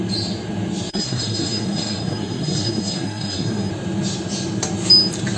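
Cecotec Mambo cooking robot humming steadily as it heats its bowl at 100 degrees with the blades stopped.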